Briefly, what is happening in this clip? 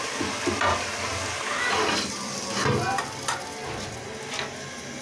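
Curry simmering in an aluminium pot.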